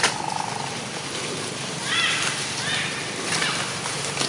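Baby long-tailed macaque giving two short squeaky calls, each rising and falling, in quick succession; a brief buzzing sound comes first, near the start.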